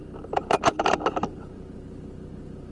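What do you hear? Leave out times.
A steady engine-like hum runs throughout.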